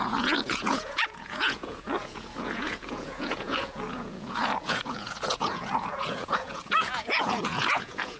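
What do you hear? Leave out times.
Two cocker spaniel puppies play-fighting, growling and yapping at each other.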